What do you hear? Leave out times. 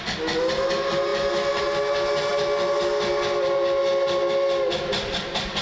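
Steam locomotive working steadily with rapid, even exhaust chuffs while its chime whistle sounds long, long, short, long: the standard grade-crossing signal.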